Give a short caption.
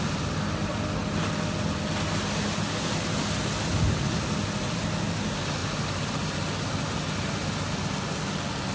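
Hydraulic excavator's diesel engine running steadily as the machine digs silt out of a concrete drain.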